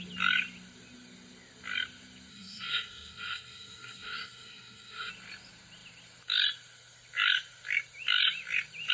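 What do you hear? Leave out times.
Toucan croaking.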